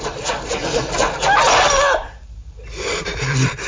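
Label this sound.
human scream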